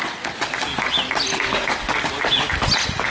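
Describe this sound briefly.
Runners' footsteps slapping on asphalt as they pass close by, over small birds chirping throughout.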